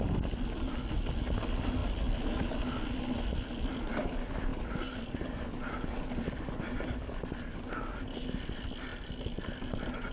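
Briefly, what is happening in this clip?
Radon Swoop 170 full-suspension mountain bike descending a dirt trail at speed: steady rolling noise of tyres on dirt, with frequent rattles and knocks from the bike over bumps.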